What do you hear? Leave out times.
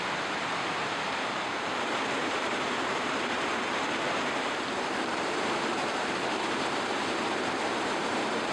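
Rushing water of the Ganges rapids, a steady wash of whitewater.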